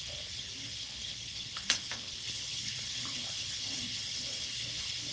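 One sharp plastic click from a Bianyo marker's cap being pulled off, about one and a half seconds in, over a steady hiss.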